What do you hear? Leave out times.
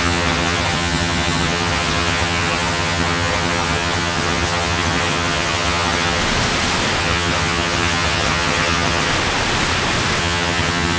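Heavy thunderstorm downpour: a steady, dense hiss of rain.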